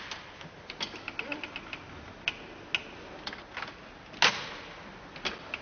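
Model of Thimonnier's chain-stitch sewing machine clattering as its needle stabs up and down through the cloth: runs of quick clicks, with a loud clack at the start and another about four and a half seconds in.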